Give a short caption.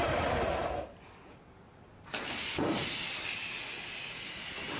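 The Honda petrol engine of a high-pressure drain jetter runs steadily under the hiss of the water jet.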